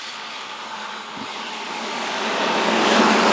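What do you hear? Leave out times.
Electric train passing by.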